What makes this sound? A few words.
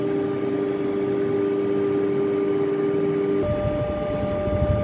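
testing machine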